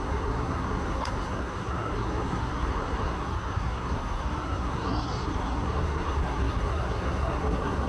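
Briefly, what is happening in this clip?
Wind buffeting the microphone as a steady low rumble.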